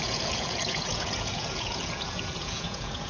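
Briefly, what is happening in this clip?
Liquid siphoned through a hose pouring into a plastic funnel, a steady splashing trickle.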